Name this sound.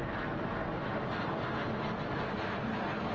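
vehicle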